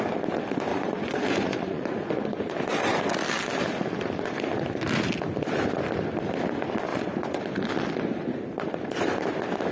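Many fireworks and firecrackers going off, a dense, unbroken run of overlapping bangs and pops of varying loudness.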